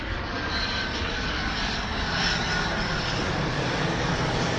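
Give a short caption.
Japan Airlines Boeing 767 on final approach, gear down, flying low overhead.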